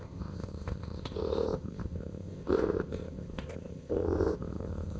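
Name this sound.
cat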